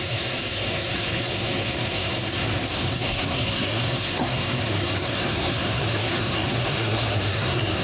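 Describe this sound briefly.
Broccoli and chicken sizzling in a non-stick frying pan as they are stir-fried, with faint scrapes and taps of the spatula against the pan over a steady low hum.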